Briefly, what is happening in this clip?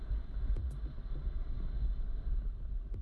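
Mountain bike descending a dirt trail, heard from an action camera: wind buffeting the microphone over the rumble of tyres on dirt and the rattle and knocks of the bike.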